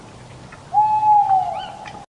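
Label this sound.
owl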